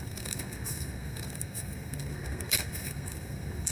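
Scissors snipping narrow strips of folded cardstock: a few faint cuts, with one sharp snip a little past halfway and another near the end.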